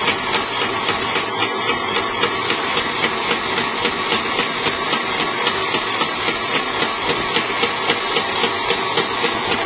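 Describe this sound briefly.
LEGO XL motor running steadily, driving the pneumatic pump that works the garbage truck's compactor cylinders.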